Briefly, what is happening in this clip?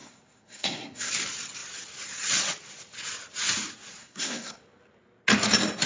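Thick freezer frost being handled and scraped.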